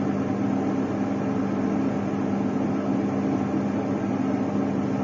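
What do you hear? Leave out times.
Fan for drawing off solder fumes running with a steady, even hum.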